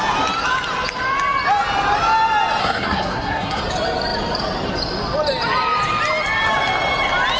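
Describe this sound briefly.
Live basketball play on a hardwood court: sneakers squeaking in short chirps, the ball bouncing, and shouts and chatter from players and the crowd.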